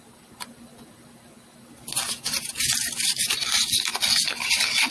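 Origami paper crinkling and rustling under the fingers as a flap is folded and pushed inside the model. Near silence at first, then from about two seconds in a steady crackle of small paper rustles.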